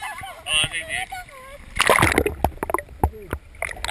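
Women laughing and chattering, then about halfway through a loud splash and rush of water as the waterproof action camera plunges below the pool surface, followed by a scatter of sharp clicks and knocks.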